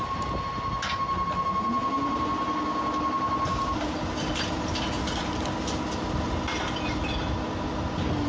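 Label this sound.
garbage truck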